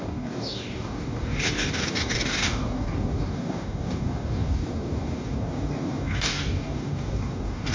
Soundscapes > Nature
Sonido aves parque El Picacho Honduras
Sound of different birds in El Picacho national park in Honduras.
ambient, birds, field-recording, honduras, park